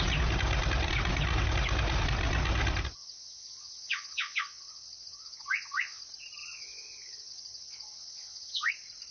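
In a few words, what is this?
motor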